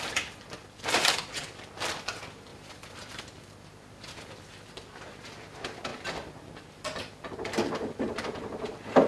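Plastic oxygen tubing being handled and pushed onto an oxygen regulator's outlet: several brief rustles and light clicks, the loudest about a second in and near the end.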